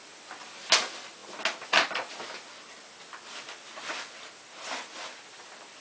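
Stiff paper shopping bag crackling and rustling in irregular bursts as a cat pushes into it and thrashes around, with two sharp loud crackles about a half and one and a half seconds in and softer rustles after.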